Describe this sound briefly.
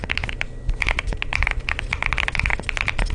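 Steady fast typing on a Luminkey LK65 mechanical keyboard with lubed and filmed Gateron Sylva linear switches, PBT Cherry-profile keycaps and lubed Gateron stabilizers, a continuous run of key clacks.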